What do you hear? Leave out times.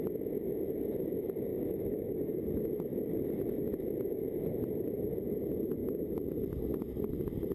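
Car driving with a steady rumble of engine, tyre and wind noise on a bonnet-mounted camera's microphone.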